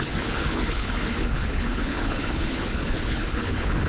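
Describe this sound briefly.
YT Decoy electric mountain bike ridden downhill on a dirt trail: a steady rush of tyres on the ground and the bike's parts rattling over roots and bumps, with wind rumbling on the microphone.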